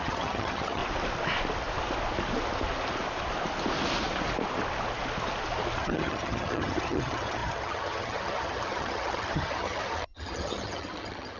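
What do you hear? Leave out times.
River water flowing steadily.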